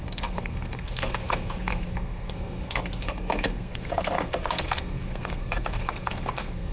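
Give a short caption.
Typing on a computer keyboard in irregular bursts of keystrokes, some runs fast and dense, over a steady low hum.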